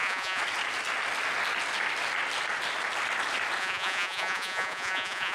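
Church congregation applauding: dense, steady clapping that dies down at the end.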